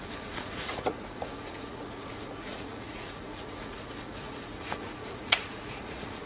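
Fabric being handled by hand on a sewing machine bed: soft rustling with a few sharp light clicks, over a steady low hum. The machine is not stitching.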